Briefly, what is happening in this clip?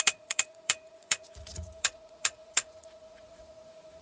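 Light metal-on-metal taps of a hammer striking a steel punch, peening the rim of the drilled hole over a carbide ball bearing to lock it into a hammer face.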